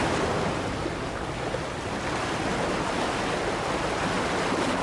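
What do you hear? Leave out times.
Ocean waves breaking on a beach.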